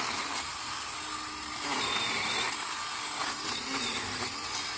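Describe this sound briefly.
DeWalt cordless pole saw's small electric chainsaw head running and cutting into thick shrub stems, a steady motor whine and chain buzz that shifts in pitch and loudness several times as the chain bites in and eases off.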